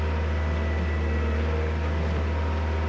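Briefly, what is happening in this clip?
Compact loader tractor's diesel engine running steadily under load while spreading soil, with a thin steady high whine above the engine note; the note shifts slightly a couple of times.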